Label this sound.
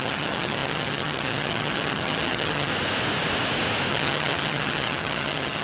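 wind in trees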